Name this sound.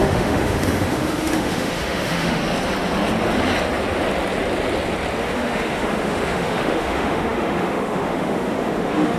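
SUV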